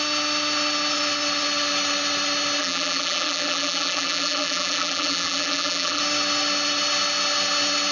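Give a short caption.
Cordless drill running at a steady speed, a small bit drilling through the head of a screw in the oven's steel back panel to remove it, because the screw is too tight to undo.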